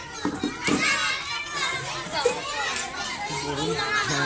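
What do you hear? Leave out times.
Many children's voices chattering and calling out over one another, the sound of a crowd of children at play.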